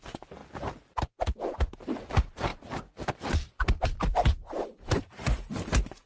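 Close, irregular rubbing, scraping and thumping as a hand pats and strokes a cat's fur, with many quick knocks and rustles.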